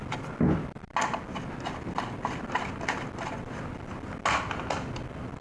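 Screwdriver and fingers working a terminal screw on a plastic switch board as a wire is fastened: scattered clicks and small knocks, with two sharper knocks, one under a second in and one about four and a half seconds in.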